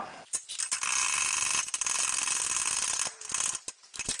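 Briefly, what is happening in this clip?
A sharp click.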